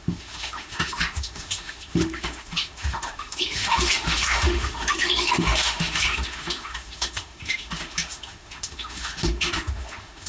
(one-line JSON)
{"title": "Emajõgi delta, rubber tires on dock", "date": "2008-08-05 23:04:00", "description": "A recording made from 2 binaural mics placed in some tires on the shore of the Peipsi lake.", "latitude": "58.40", "longitude": "27.30", "altitude": "30", "timezone": "Europe/Berlin"}